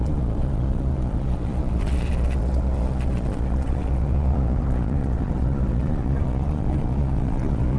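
A motor running steadily with a low, even hum, with a few faint clicks about one and a half to two and a half seconds in.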